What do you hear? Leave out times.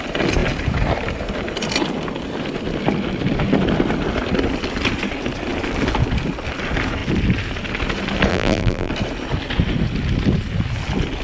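Mountain bike riding down a dirt singletrack: tyre rumble and rattling of the bike over the rough trail, with wind buffeting the microphone.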